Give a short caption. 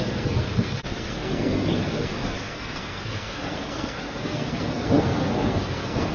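Steady heavy rain hitting a window, with a deep rumble swelling up and fading away several times.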